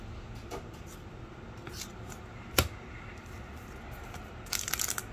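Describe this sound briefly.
A foil trading-card pack wrapper being torn open and crinkled by hand.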